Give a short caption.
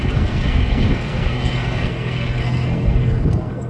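A Grob G115E Tutor trainer taxiing close by, its four-cylinder Lycoming piston engine and propeller running steadily at taxi power.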